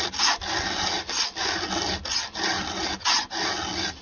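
An Oregon round chainsaw file rasping back and forth across a saw-chain cutter tooth, a series of short scraping strokes about two a second, sharpening the tooth by hand.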